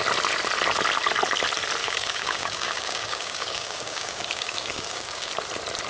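Slices of raw green banana deep-frying in hot oil, a dense crackling sizzle. It is loudest just after the slices go in and slowly dies down.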